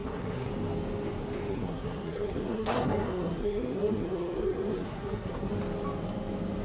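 Kone elevator car running, heard from inside the cab: a steady hum, a sharp knock about two and a half seconds in, then a steady tone that holds for about two seconds before fading back into the hum.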